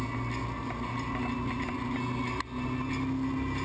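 Motorboat engine running steadily at towing speed, with the rush of wake and wind over the microphone; the sound briefly drops out and resumes about two-thirds of the way through.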